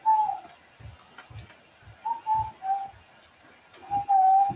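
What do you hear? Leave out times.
Soft whistle-like notes, clear single pitches that step up and down, come in three short groups of two or three notes each.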